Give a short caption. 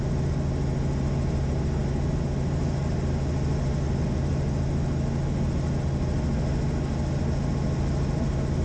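Helicopter in flight: the steady drone of its engine and rotors, with a strong low hum, holding the same level throughout.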